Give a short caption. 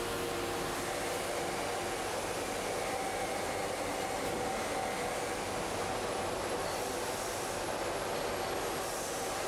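Industrial roller coater with its UV curing unit running: a loud, steady machine hum with a few held tones over a constant rushing noise.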